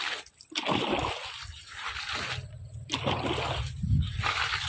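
Water splashing in repeated bursts, roughly one a second.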